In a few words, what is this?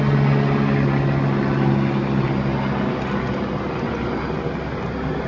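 aircraft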